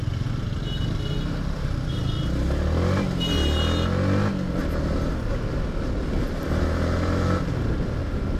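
A Yamaha MT-15's 155 cc single-cylinder four-stroke engine running under way. Its pitch rises and falls as the throttle is worked in the middle, then settles.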